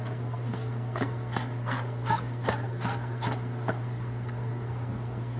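A plastic filter-reactor canister handled in a bucket of wet carbon: a string of short plastic clicks and scrapes, about seven of them between a half and three and a half seconds in, over a steady low hum.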